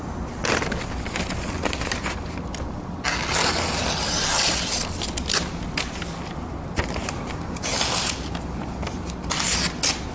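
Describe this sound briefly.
Newspaper being handled and cut on a freshly sharpened knife edge: several crisp slicing and rustling bursts of paper at uneven intervals.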